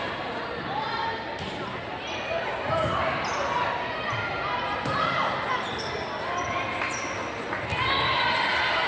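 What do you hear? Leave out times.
Indoor volleyball play in a reverberant school gym: the ball being struck again and again, brief sneaker squeaks on the court, and players calling and spectators shouting.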